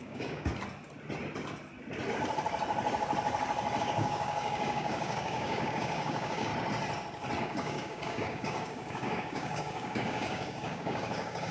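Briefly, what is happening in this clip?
Corrugated partition assembler machine running: motors and mechanism clattering with repeated short knocks.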